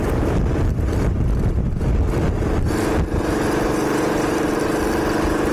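Motorcycle riding at road speed: its engine running under strong, uneven wind noise on the microphone. From about three seconds in, a steady engine hum comes through more clearly.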